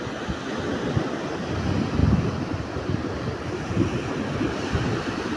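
Small sea waves washing up on a sandy beach: a steady hiss of surf and foam. Light wind bumps on the microphone add low rumbles a couple of times.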